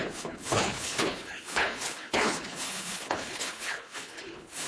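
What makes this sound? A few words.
swinging pole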